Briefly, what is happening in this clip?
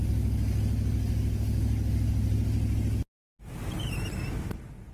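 A vehicle engine runs with a steady low hum while driving through floodwater, with a wash of water and wind noise.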